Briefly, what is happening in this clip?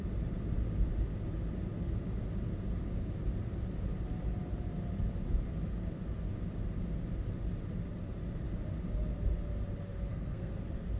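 Steady engine and road rumble of a car driving, heard from inside the cabin.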